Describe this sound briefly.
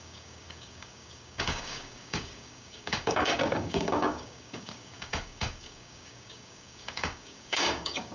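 Small household items being handled and set down by hand.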